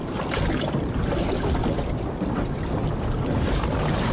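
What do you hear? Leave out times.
Strong wind buffeting the microphone, gusting up and down, over the wash of waves and swell around a small boat.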